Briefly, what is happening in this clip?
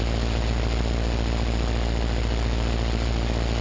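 Biplane's piston engine and propeller running steadily in cruise flight, an unchanging drone with air rushing past.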